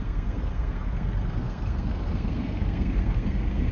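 Towed heavy lorries of a road train rolling slowly past, a steady low rumble.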